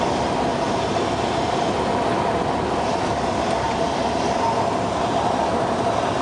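Single-engine light plane's piston engine and propeller running steadily, heard inside the cabin with rushing air, at low power as the plane lands and rolls down the runway.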